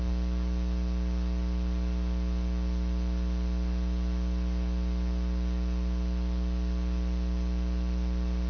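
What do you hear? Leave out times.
Steady electrical mains hum with a layer of hiss, unchanging, with no other sound over it.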